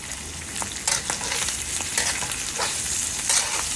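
Minced pork, chili bean paste and freshly added chili flakes sizzling in oil in a hammered wok, frying to bring out the red oil. A metal spatula stirs the mixture, scraping and knocking against the wok three times.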